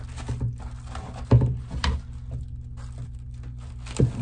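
Plastic cling wrap crinkling as it is spread over a metal baking pan of rolled dough, with a few short, sharper crackles of handling.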